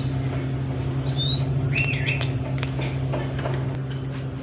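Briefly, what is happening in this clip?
Alexandrine parakeets giving a few short, high chirps.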